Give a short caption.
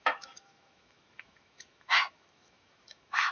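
A man's three short, sharp breathy exhalations just after swallowing a glass of whisky.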